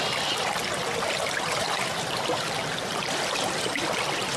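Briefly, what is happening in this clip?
A steady rushing hiss, with short faint high sounds now and then.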